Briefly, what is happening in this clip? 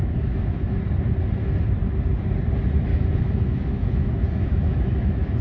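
Freight train hauled by a VL10K electric locomotive rumbling steadily across a steel truss railway bridge, with a constant drone over the low rumble.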